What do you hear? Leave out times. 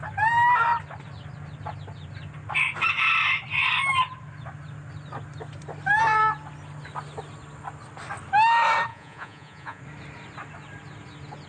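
Backyard poultry calling over and over: chickens clucking, a rooster crowing a few times, and geese honking.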